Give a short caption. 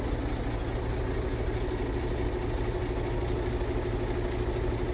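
Scania G-series truck's diesel engine idling steadily.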